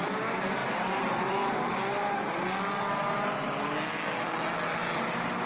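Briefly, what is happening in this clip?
Several banger race car engines revving hard together, their overlapping pitches rising and falling as the cars race round an oval track.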